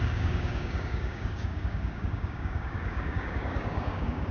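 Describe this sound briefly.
Honda 125 cc four-stroke underbone motorcycle engine idling steadily while it warms up.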